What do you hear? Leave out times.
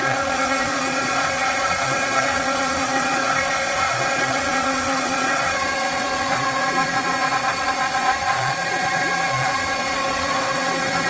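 CNC milling spindle cutting aluminium plate with an end mill: a steady high-pitched whine that holds level throughout, with the hiss of the mist-coolant spray.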